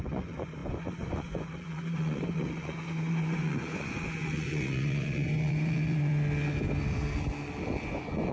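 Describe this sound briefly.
Small boat under way on an outboard motor.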